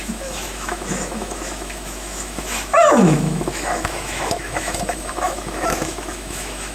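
Bernese mountain dog puppies play-fighting: one gives a single loud yelp about two and a half seconds in that falls steeply in pitch, amid faint scuffling and small puppy noises.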